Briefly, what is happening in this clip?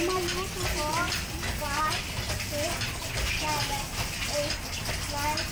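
Several children talking and chattering among themselves, with a steady hiss in the background.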